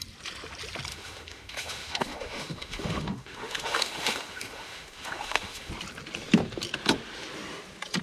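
Water splashing and sloshing around a fishing kayak, with scattered knocks and rattles of handling as a fish is reeled up alongside and netted. One sharp knock stands out about two-thirds of the way through.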